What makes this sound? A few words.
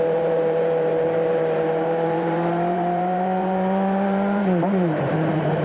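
motorcycle engine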